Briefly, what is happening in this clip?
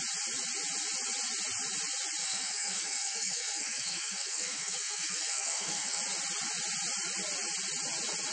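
Steady hiss of steam from a standing GWR Large Prairie 2-6-2 tank locomotive, No. 5199.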